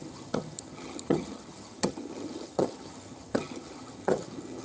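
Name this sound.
footsteps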